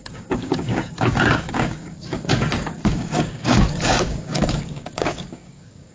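Fuel pump and sending-unit assembly of a 1990 C4 Corvette being worked up out of the fuel tank: irregular scrapes, rubs and clunks of the pump and its metal fuel lines against the tank opening. The loudest knock comes a little before three and a half seconds in, and it goes quiet for the last second.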